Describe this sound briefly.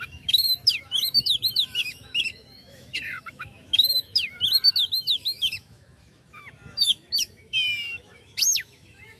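Oriental magpie-robin (kacer) singing in loud, fast phrases of varied whistles, sharp falling slurs and rapid clicking notes, with short pauses between phrases. A faint low hum runs underneath.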